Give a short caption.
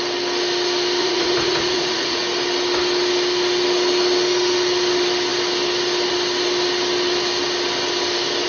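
Electric stand mixer running steadily, its beaters turning in cake batter, with a steady motor whine.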